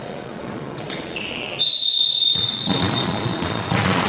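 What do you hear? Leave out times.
Volleyball match in a sports hall.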